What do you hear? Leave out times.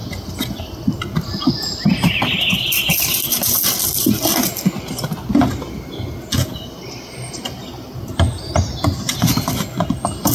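Scattered taps, clicks and thumps of a Shikoku puppy playing with a small ball, its paws and claws scuffling over a wooden step and mat. Birds chirp now and then in the background.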